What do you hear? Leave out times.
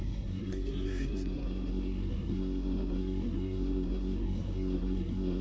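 Kawasaki Z900's inline-four engine idling steadily.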